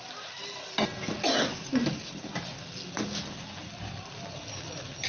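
A wooden spatula stirring boiled methi in a kadai just topped with hot ghee tadka. Several sharp scrapes and knocks against the pan come from about a second in, the loudest soon after, over a low steady hiss from the steaming pan.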